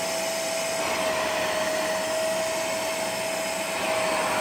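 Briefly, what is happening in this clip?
Hoover Spotless portable carpet extractor running and sucking water and dirt out of a carpeted car floor mat through its hand tool.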